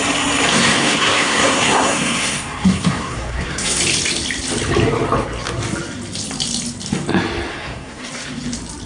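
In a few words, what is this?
sink tap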